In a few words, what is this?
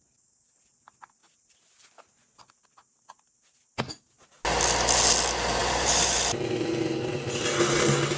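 belt sander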